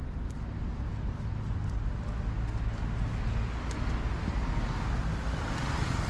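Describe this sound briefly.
Road traffic on a city avenue: a steady low rumble.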